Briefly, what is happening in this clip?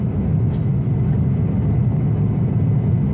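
Jet airliner cabin noise during takeoff and climb-out, heard from a window seat over the wing: a loud, steady rumble of the engines and rushing air.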